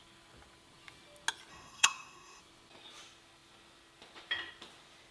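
Kitchen utensils clinking against dishes: two sharp clinks about one and a half seconds in, with a few softer knocks near the end, over a faint steady hum.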